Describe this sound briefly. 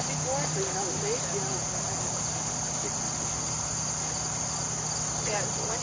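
Steady, high-pitched chorus of insects, an unbroken trill that does not change.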